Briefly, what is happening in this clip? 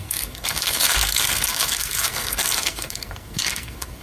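Small clear plastic parts bag crinkling and rustling as fingers work it open, in irregular crackly bursts with short pauses.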